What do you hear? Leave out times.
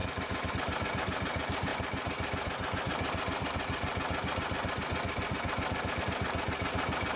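Motorized outrigger boat's engine running steadily under way, with an even pulsing beat.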